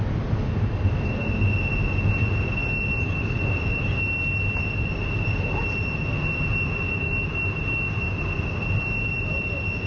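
Double-stack intermodal freight train rolling past, its steel wheels squealing in one steady, high-pitched tone that sets in about a second in, over the low rumble of the cars.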